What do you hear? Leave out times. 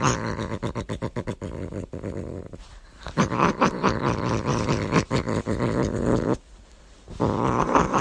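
Domestic cats growling and yowling at chickens, over several short clips that break off abruptly.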